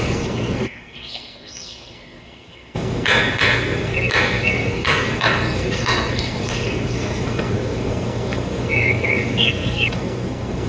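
Birds chirping over a steady background with a low hum. A little over a third of the way in comes a quick run of about six or seven sharp clinks: a spoon knocking against a glass bowl while stirring chopped herbs.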